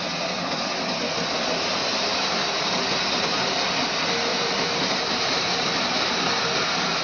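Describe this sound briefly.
Horizontal band sawmill running, its band blade cutting lengthwise through a large log with a steady, even, high-edged noise.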